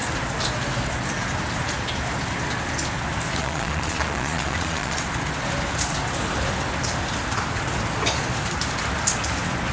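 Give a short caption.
Steady water noise from a running 300-gallon reef aquarium's circulation, an even trickling rush with scattered faint drip-like clicks over a low hum.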